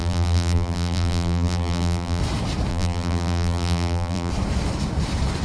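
Paper towels crinkling and rubbing as a rear differential drain plug is wiped clean, in short irregular crackles over a steady low rumble of wind on the microphone.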